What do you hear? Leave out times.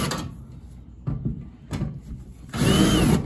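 Cordless drill/driver with a number two Phillips bit backing out two screws from the dryer's lint-screen opening.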